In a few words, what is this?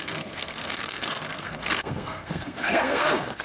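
plastic bag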